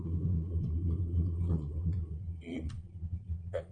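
Car cabin road and engine noise while driving, a low rumble that eases off after about two and a half seconds, with a few faint voice sounds near the end.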